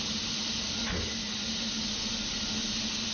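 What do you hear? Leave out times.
Steam locomotive hissing steadily.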